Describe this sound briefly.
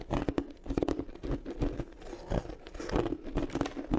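Hard frozen ice bitten and chewed close to the microphone.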